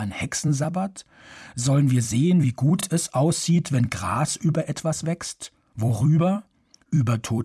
bei sorge - ring der erinnerung
Produktion: Deutschlandradio Kultur/Norddeutscher Rundfunk 2009
8 August 2009